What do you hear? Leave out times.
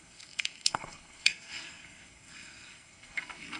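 Brass pipe fittings and a roll of thread-seal tape being handled by hand: scattered light clicks and small metallic clinks.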